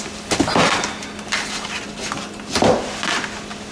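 Unwrapping and handling a paper gift box: a few short rustles and taps of paper and cardboard, the loudest a little under three seconds in.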